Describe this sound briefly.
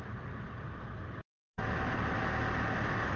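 A motor vehicle running steadily, with engine and road noise.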